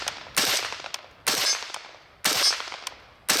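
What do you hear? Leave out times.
Palmetto State Armory 20-inch Classic A2 rifle, a semi-automatic AR-15, firing .223 Remington rounds in a long string of shots.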